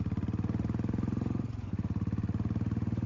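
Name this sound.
motorcycle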